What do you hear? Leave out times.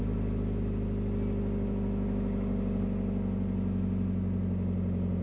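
2002 Mazda Miata's 1.8-litre four-cylinder, its muffler cut off for a straight pipe with a dual tip, with the resonator and catalytic converter still in place, starting cold.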